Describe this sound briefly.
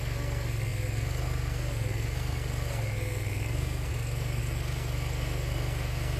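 Boxer 427 mini skid steer's Kohler 27 hp Command Pro V-twin engine running steadily, with a whine that repeatedly dips in pitch and recovers as the hydraulics take the load of a heavy log in the grapple.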